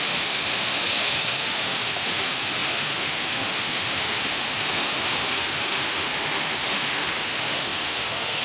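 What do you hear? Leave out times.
Muddy floodwater rushing past in a fast torrent: a loud, dense, steady rush of water.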